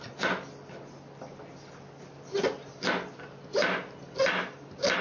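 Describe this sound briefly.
Cleaver-style knife chopping carrots into rounds on a wooden cutting board.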